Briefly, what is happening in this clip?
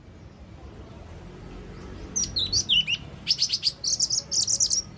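Yellow-cheeked tit calling: three bursts of high, quick chirping notes, many of them sliding down in pitch.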